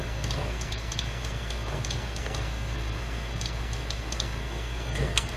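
Irregular small clicks of a computer mouse and keyboard in use, over a steady low hum.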